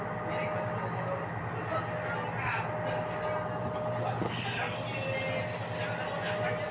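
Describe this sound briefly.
Steady drone of a ship's machinery, with low humming tones and a higher steady whine, under rushing wind and sea noise.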